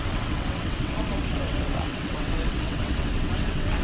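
Mercedes-AMG C63 S Estate's twin-turbo V8 idling steadily through ARMYTRIX catless (decat) downpipes, with people's voices over it.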